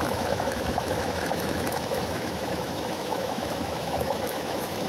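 Tea poured from a small metal teapot into a glass, a steady stream of liquid filling it, over a steady rush of running water.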